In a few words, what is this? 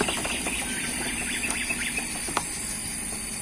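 bird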